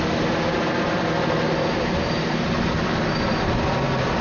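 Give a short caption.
Steady motor vehicle engine noise with a low, even hum and faint traffic.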